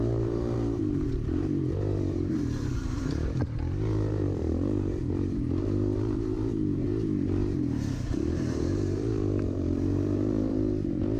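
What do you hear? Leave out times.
Kawasaki KLX dirt bike's small four-stroke single-cylinder engine, heard from on the bike. It revs up and falls back again and again as the rider works the throttle along a rough trail.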